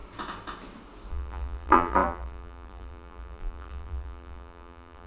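Stylus working on a drawing tablet: a few soft taps and scrapes, the loudest a pair of taps about two seconds in, over a low steady hum.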